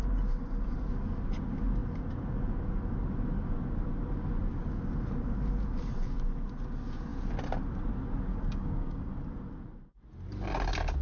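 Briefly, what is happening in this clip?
Cabin sound of a 2011 Skoda Octavia with its 1.6-litre petrol four-cylinder cruising at highway speed: a steady engine hum mixed with tyre and road rumble.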